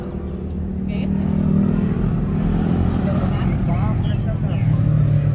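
A motor vehicle's engine running close by, growing louder about half a second in and then holding steady, with faint voices in the background.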